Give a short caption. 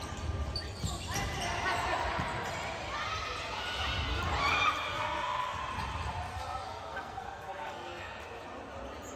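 Volleyball rally in a reverberant gymnasium: a handful of sharp smacks as the ball is struck and hits the court.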